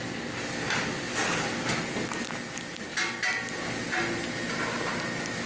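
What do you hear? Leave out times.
Chicken and onions frying in a pan with a steady sizzle.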